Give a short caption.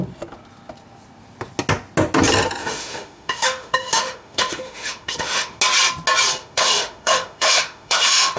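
Metal kitchen utensils knocking, clinking and scraping against dishes and pans while a lasagna is assembled.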